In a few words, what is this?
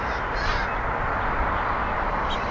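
bird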